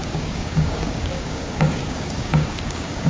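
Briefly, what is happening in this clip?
Silicone whisk stirring thick chocolate madeleine batter in a glass bowl, faint.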